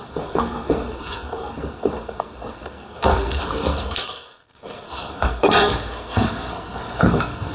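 Utility knife blade scoring thin wooden shims against a tile floor, with faint scraping and clicking and a few sharp snaps as shim ends break off. The loudest snap comes about four seconds in.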